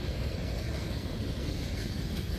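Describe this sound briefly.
Freight cars of a CSX manifest train rolling past at trackside, a mix of tank cars, steel coil cars, a gondola and covered hoppers: steady, loud rumble of steel wheels on rail.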